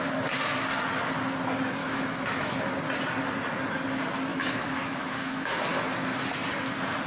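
Ice hockey play: skates scraping the ice and short stick-and-puck clicks over a steady low hum, with one sharp knock about two-thirds of the way through.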